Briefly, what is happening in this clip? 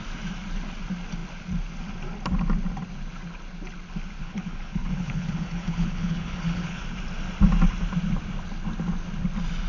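Wind buffeting the microphone over the rush of water past the hull of a Half Ton racing sailboat moving fast through choppy sea, with a few louder knocks and slaps.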